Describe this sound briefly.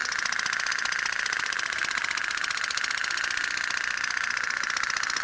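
Tin pop-pop (phat-phat) steam boat sputtering with a rapid, even putt-putt. Water boiling in its small boiler shoots out of the outlet pipe as steam and is drawn back in through the inlet pipe, and each pulse makes the thin tin sound.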